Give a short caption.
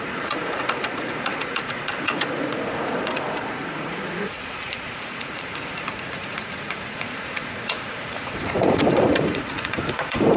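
Scattered light clicks and taps of a screwdriver and plastic engine-bay parts being handled.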